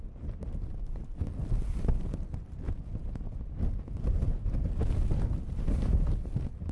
Microphone in the beach bin with strong wind.Rue Hippolyte Durand, Saint-Nazaire, France - Microphone in the beach bin, Saint-Nazaire
recorded with Zoom H4